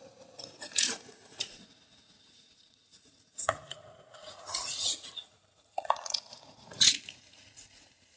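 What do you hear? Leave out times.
Thin pieces of gym chalk being crushed.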